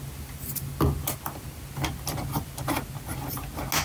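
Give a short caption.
A precision Torx screwdriver backs out the small logic-board screws of a 2012 Mac mini: scattered light clicks and scratchy metal-on-metal rubbing as the bit turns and the screws come loose.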